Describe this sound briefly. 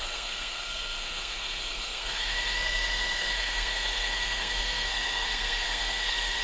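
Power drill with a quarter-inch bit drilling a hole into the enclosure's case.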